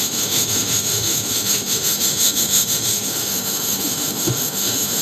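Wire scourer scrubbing the burnt outside of a metal teapot with a paste of grated lemon peel, baking soda and vaseline, in quick repeated back-and-forth strokes. The softened burnt layer comes off easily.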